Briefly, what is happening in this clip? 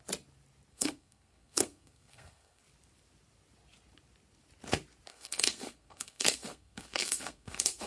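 Hands stretching, folding and pressing fluffy slime: bursts of sticky clicks and crackles, with short pauses between.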